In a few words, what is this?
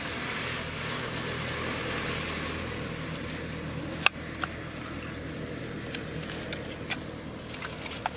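knife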